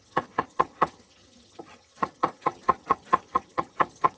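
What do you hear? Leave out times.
A knife chopping on a wooden board.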